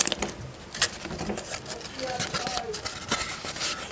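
Cardboard packing pieces being handled and pulled apart by hand: a run of light scrapes, rustles and taps.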